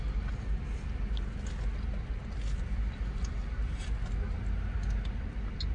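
Steady low rumble of a car idling, heard inside the cabin, with a few faint ticks and crinkles from the foil wrapper of a burrito being handled.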